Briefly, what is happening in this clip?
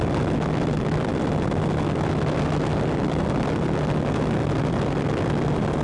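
Electric motor and propeller of a Multiplex Easy Glider II model glider running under power, heard from a camera mounted on the plane, with wind rushing over the microphone. A steady low hum with a faint high whine above it, its pitch drifting slightly lower as it goes.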